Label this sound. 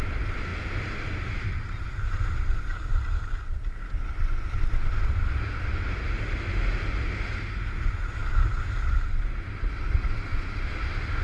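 wind noise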